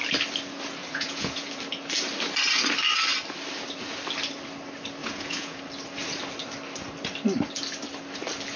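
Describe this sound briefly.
Scattered small clicks, taps and drips of jigging rods and line being worked over a hole in the ice.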